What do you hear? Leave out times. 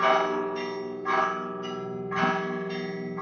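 Russian Orthodox church bells rung from a monastery belfry.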